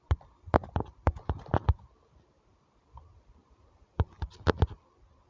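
Quick clicks of typing on a smartphone's on-screen keyboard: a run of taps in the first two seconds, a pause, then a few more taps about four seconds in.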